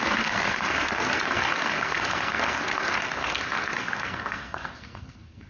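Audience applauding in a hall, the clapping dying away about five seconds in.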